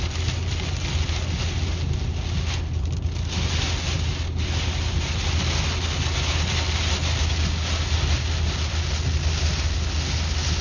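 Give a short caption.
Heavy rain beating on a car's roof and windshield, heard from inside the cabin over a steady low road rumble.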